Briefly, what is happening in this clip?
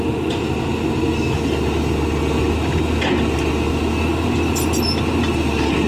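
Hitachi crawler excavator's diesel engine running steadily as the machine digs and levels soil.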